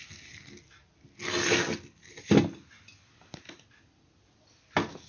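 Handling noise as the decorated clay-pot bird house is moved: a rustling scrape about one and a half seconds in, a knock shortly after, and another knock near the end.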